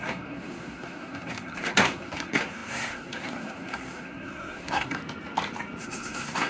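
Irregular clicks and crinkles of plastic blister-card toy car packaging being handled and set down, the sharpest click about two seconds in.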